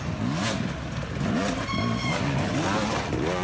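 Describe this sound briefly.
Several dirt bike engines revving and running as bikes pass one after another on the trail, their pitch rising and falling with the throttle, with spectators' voices underneath.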